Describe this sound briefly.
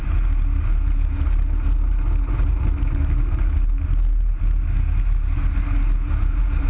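Wind rushing over a wing-mounted action camera on a hang glider in flight: a loud, steady low rumble with no break.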